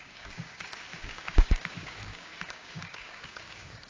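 Audience clapping in a lecture hall after a speech, fading toward the end, with two loud thumps about one and a half seconds in.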